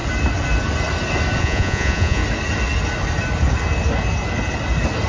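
Amtrak Superliner bilevel passenger cars rolling past at close range: a steady rumble of the wheels on the rails, with the last car going by near the end.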